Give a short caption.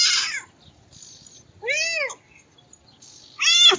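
Kitten meowing repeatedly.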